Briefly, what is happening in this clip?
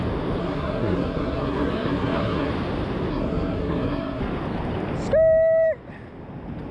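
Steady wind buffeting the microphone over the wash of ocean surf.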